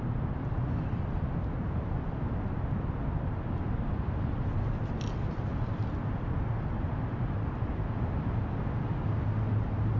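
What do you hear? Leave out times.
Steady low motor hum under a noisy wash, level throughout.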